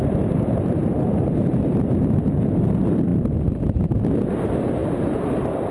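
Airflow from a paraglider in flight buffeting the microphone of a pole-held camera: a loud, steady low rush of wind noise that flutters unevenly.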